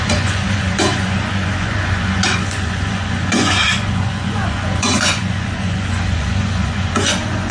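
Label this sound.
stirring pan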